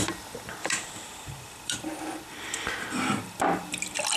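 A few light knocks as the can is handled, then, near the end, a carbonated fruit-punch energy drink poured from an aluminium can into a glass, running and fizzing steadily.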